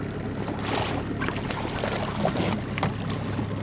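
A hooked salmon splashing at the surface beside the boat as it is brought to the landing net, with a steady low hum underneath.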